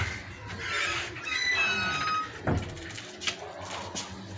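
Close-up eating sounds: wet mouth clicks and lip smacks while chewing rice eaten by hand. About one and a half seconds in, a high tone falls in pitch for under a second.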